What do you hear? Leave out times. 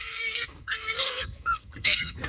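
Fruit bat screeching in distress while caught in a Komodo dragon's jaws.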